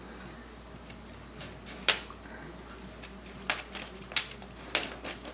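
Sharp clicks and light rattles of a wire dog crate as a Shetland sheepdog inside pulls a rope in through the bars with its mouth and paws. The loudest knock comes about two seconds in, followed by several smaller ones spaced roughly half a second to a second apart.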